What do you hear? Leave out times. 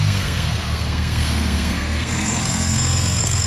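Downtown street traffic on a wet, slushy road: tyres hiss on the wet pavement as vehicles pass.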